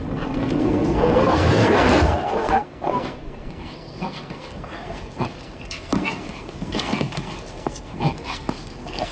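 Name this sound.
dog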